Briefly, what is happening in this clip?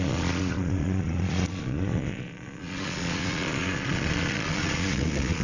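Paramotor engine and propeller running at a steady pitch.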